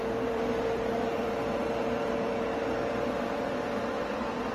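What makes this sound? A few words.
vacuum cleaner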